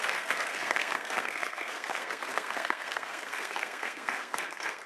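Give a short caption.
A group of people applauding.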